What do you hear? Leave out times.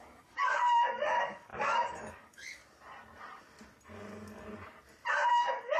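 Dog barking in four bursts of calls with short pauses between, during a tug-of-war over a stick.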